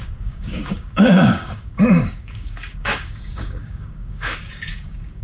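Two short vocal sounds, each falling in pitch, about a second in and again just under a second later, with a few light clicks of parts being handled around them.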